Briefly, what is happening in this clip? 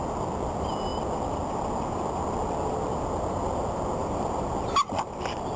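Steady loud wind rumble on the microphone.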